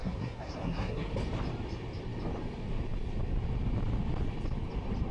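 Train running along the track: a steady, loud rumble of wheels and carriage, heard from inside the coach. It grows louder about halfway through.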